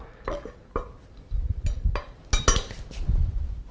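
A chef's knife knocking on a wooden cutting board while rough-chopping garlic: a handful of sparse strikes, with the loudest, sharpest pair of clinks about two and a half seconds in.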